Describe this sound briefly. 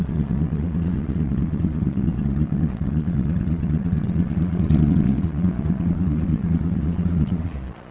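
Steady low engine drone and rumble of road traffic, with one constant low hum throughout.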